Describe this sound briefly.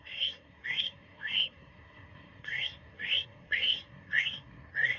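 A person whistling an imitation of an American robin's sharp 'preep' call with the tongue against the palate just behind the teeth.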